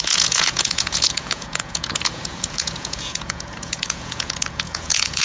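Foil wrapper of a Yu-Gi-Oh! Pharaonic Guardian booster pack being torn open by hand, crinkling and crackling, with louder rips just after the start and about four and a half seconds in.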